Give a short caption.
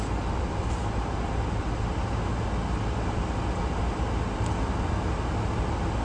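A steady low rumble, like a moving vehicle's road noise, broken by a few brief sharp sounds.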